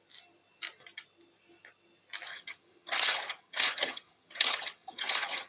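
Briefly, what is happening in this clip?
Crunchy slime with foam beads being squeezed and kneaded by hand.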